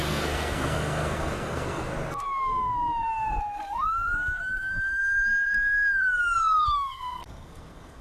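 A tractor-trailer passing close, a loud rush of wind and road noise over a low engine drone, which cuts off abruptly about two seconds in. A fire truck's siren then wails: falling, jumping up, holding high, then sliding down again, and fading to a faint steady tone near the end.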